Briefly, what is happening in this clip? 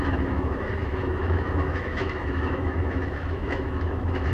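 Lazy susan turntable spinning under a heavy paint-covered round canvas, its bearings giving a steady low rolling rumble.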